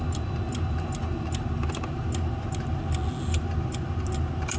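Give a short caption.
Howard Miller 612-437 clock's mechanical chime movement ticking steadily.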